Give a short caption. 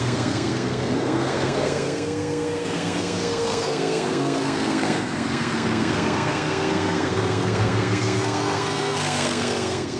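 A pack of street stock race cars' V8 engines running hard around a dirt oval.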